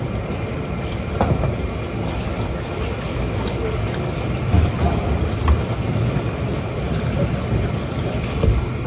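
Steady rush of running water, with a few short knocks.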